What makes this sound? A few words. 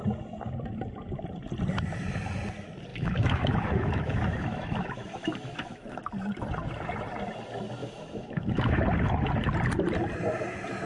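scuba bubbles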